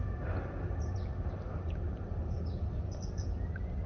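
Outdoor ambience: a steady low rumble with a few faint, short high chirps scattered through it.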